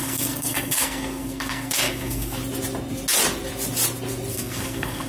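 Short crackles and scrapes of plastic wrap and paper as an instant-noodle cup is cut open with a knife and its lid peeled and handled, several separate sharp crackles with the loudest about three seconds in. A steady low hum runs underneath.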